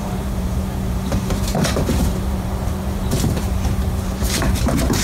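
Kittens' paws pattering and scuffing on a vinyl floor as they chase a laser dot, a few scattered soft taps over a steady low hum.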